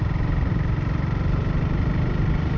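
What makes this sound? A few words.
motorcycle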